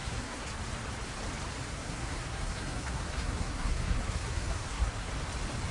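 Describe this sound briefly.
Heavy rain falling steadily on a yard, trees and street.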